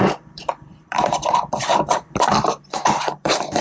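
A black plastic leak-proof Ball lid being screwed onto a glass mason jar: a knock, then a run of short, rough scraping strokes of the plastic threads on the glass, about three a second.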